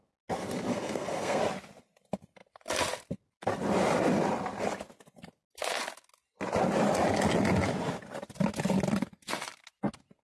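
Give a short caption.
Handfuls of gravelly dirt, classified to half an inch, scooped by hand from a plastic tub and dropped into a plastic turbo gold pan.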